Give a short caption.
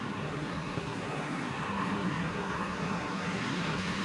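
Steady low diesel engine hum from a cargo ship under way out of a sea lock.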